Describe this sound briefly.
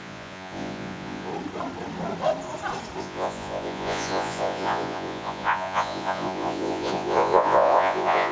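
Chimpanzees calling.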